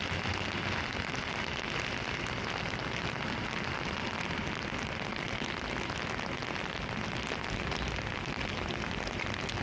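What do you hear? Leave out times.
Steady rain falling, with many small drop hits close by.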